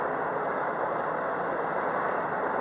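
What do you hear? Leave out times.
Steady road and engine noise of a car driving at speed, heard inside the cabin, with faint scattered rattling ticks.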